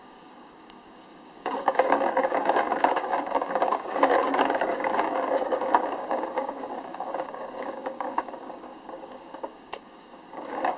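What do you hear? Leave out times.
A plastic ball rattling and clicking fast around the circular plastic track of a cat scratcher toy as a kitten bats it, in three long spells.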